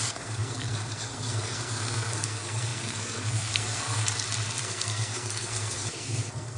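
Fried baby prawns being stirred into hot masala in a kadhai, sizzling in the oil, with faint scrapes of the stirring spoon. A steady low hum sits underneath.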